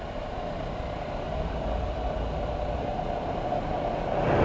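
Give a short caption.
Single-cylinder Romet ADV 250 motorcycle engine running steadily at cruising speed, heard from the moving bike together with road noise.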